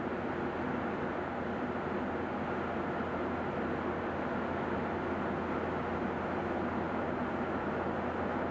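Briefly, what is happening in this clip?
Cabin noise of a Boeing 737-800 in cruise: the steady drone of its CFM56 turbofan engines and the airflow over the fuselage, even throughout, with a faint steady hum in it.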